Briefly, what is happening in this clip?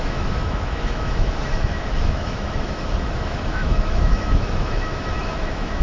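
Jet engines of a four-engine Boeing 747 at takeoff power as it climbs out: a loud, low, rough rumble of jet noise with faint steady whining tones above it.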